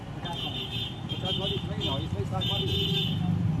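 Indistinct voices in the background over a steady low rumble of street and traffic noise.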